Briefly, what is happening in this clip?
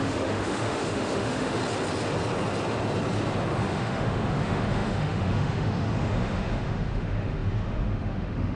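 Boeing 757-200 jet engines at takeoff power as the airliner rolls down the runway and climbs out.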